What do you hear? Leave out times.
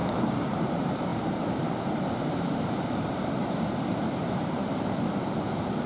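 Train cars rolling past, a steady rumble of wheels on rail.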